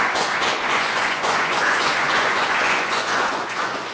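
Audience applauding, a dense, loud clapping that fades near the end.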